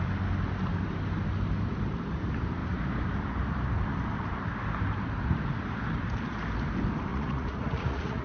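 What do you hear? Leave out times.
Steady rush of flowing river water, with road traffic running over the bridge.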